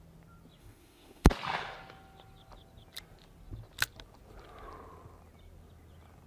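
Korth NXS .357 Magnum revolver fired in slow, single aimed shots. Two sharp shots come about one and a half and four seconds in, the first the louder with a brief ring-out after it, and a fainter sharp crack falls between them.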